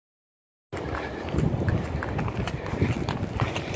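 Silence for about the first second, then outdoor ambience with irregular footsteps and small clicks on dry grass and leaves, one sharper click near the end.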